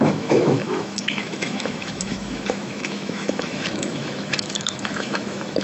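A cat biting and chewing a piece of food held out by hand: faint, irregular clicks of its teeth.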